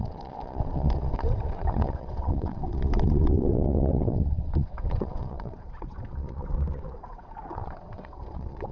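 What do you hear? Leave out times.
Muffled underwater rumble of moving water and bubbles heard through an underwater camera, with scattered small clicks and knocks.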